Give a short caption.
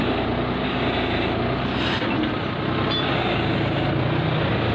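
Diesel engine of a New Holland 6510 tractor running steadily at idle.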